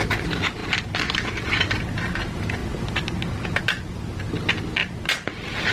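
Small clicks and scrapes of a cardboard matchbox and wooden safety match being handled, then a match struck on the box a little after five seconds in, the sharpest sound, flaring with a brief hiss.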